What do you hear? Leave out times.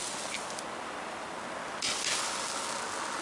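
Moog 15-shot Roman candles firing.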